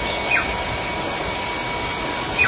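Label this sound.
bird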